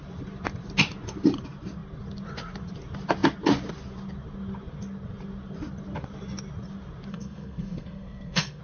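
Handling noises as a bare power-supply circuit board is turned over and set down and a mains plug is pushed into a power strip: a few sharp clicks and knocks, the loudest a cluster about three and a half seconds in and another near the end, over a steady low hum.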